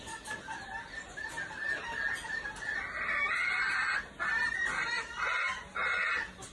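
Red junglefowl roosters calling: a run of quick, soft clucks, then several louder calls from about two and a half seconds in.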